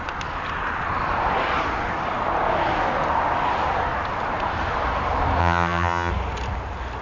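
Road traffic heard from a moving bicycle: the tyre noise of a passing car on asphalt swells over several seconds and fades again, over a low rumble.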